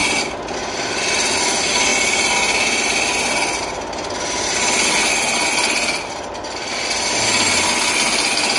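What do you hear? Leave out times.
Turning gouge cutting into wood spinning on a lathe.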